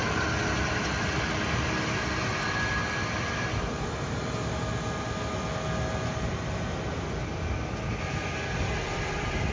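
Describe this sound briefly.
John Deere X9 combine with a MacDon draper header running while harvesting.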